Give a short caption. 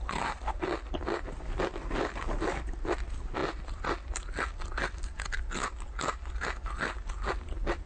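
Crisp guoba (fried rice-crust crackers) being bitten and chewed, a fast run of sharp crunches that keeps going with only brief let-ups.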